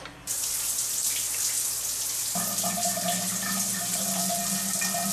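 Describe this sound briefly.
Shower turned on.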